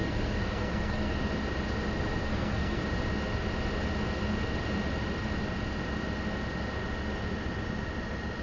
ventilation and heating system in the cellar of the house timmering.
also location of a video installation by Dominik Lejman during the biennale for international light art
Nordrhein-Westfalen, Deutschland, European Union